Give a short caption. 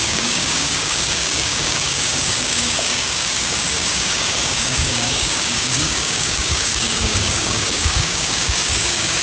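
Steady rushing hiss of river water and a waterfall.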